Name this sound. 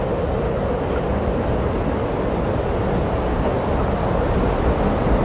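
drone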